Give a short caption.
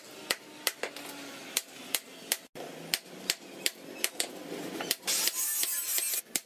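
Hammer blows on a red-hot steel axe head against an anvil.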